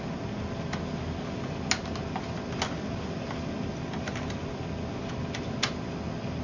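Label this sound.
plastic parts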